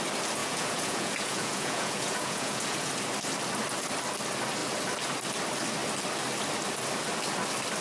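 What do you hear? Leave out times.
Steady rain falling and splashing, an even hiss with scattered sharp drop ticks.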